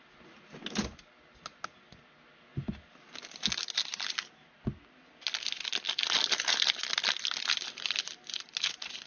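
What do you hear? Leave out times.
Foil-wrapped Donruss football card packs being handled and torn open: irregular crinkling and tearing with a few sharp clicks.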